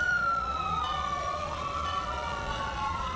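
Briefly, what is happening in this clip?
Several fire engine sirens wailing at once, their rising and falling pitches overlapping one another, over the low rumble of the trucks' engines as the convoy passes.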